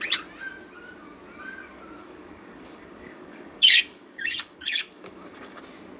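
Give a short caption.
Several budgerigars chattering, with short squawks and chirps in quick, irregular bursts.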